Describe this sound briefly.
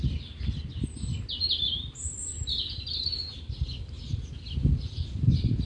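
Small birds chirping in quick short calls.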